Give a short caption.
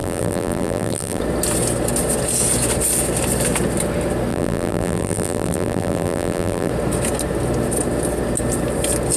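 Paper food wrapper crinkling and rustling as it is handled, in short bursts, over a steady low hum.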